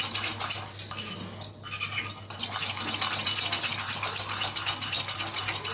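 A metal spoon beating a thick paste of icing sugar and water in a ceramic bowl: quick clinking and scraping strokes against the bowl, several a second. The strokes ease off briefly between about one and two seconds in.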